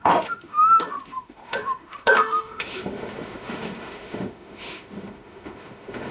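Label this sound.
whistling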